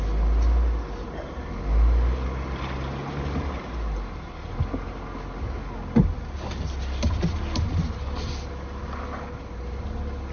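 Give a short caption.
Off-road vehicle crawling down a rough dirt trail, heard from inside the cab: a low engine and drivetrain rumble that swells and eases, with a few sharp knocks from the uneven ground.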